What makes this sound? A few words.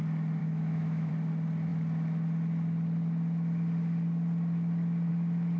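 car engine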